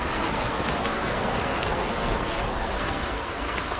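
Fast, turbulent river water rushing steadily.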